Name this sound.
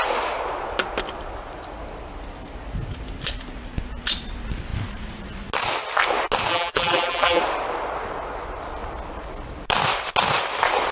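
handgun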